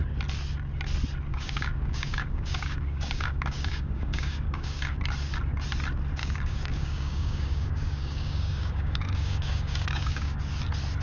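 Aerosol spray-paint can hissing in many short bursts, two or three a second, with one longer spray of about two seconds about two-thirds of the way through. A steady low rumble runs underneath.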